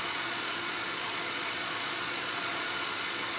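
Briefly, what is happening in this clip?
Milling-machine spindle running steadily as its cutter machines the pump bore of a 6L80/90 transmission pump, a steady high-pitched cutting noise.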